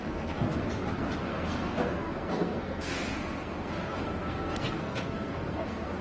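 High-rise apartment construction site machinery: a steady low rumble with scattered metal knocks and clanks, and a brief hiss about three seconds in.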